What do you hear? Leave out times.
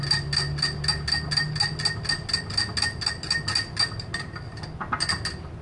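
Metal wire whisk beating a thin batter in a small ceramic bowl.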